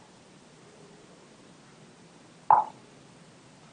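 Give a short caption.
Three short computer mouse-button clicks against near silence.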